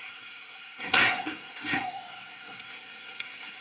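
Gujiyas frying in hot ghee in a kadai, a steady low sizzle, with a metal wire skimmer knocking against the pan twice, about one and two seconds in, each knock ringing briefly.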